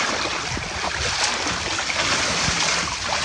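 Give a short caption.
Water rushing and splashing along the hulls of sailing canoes driven fast through choppy waves, swelling in surges, with wind buffeting the microphone in low thumps.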